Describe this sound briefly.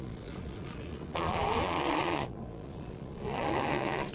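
A domestic tabby cat gives one short, falling meow.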